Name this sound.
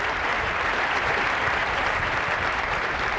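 applause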